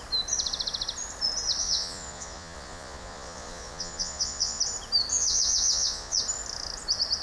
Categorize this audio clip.
Soundscapes > Nature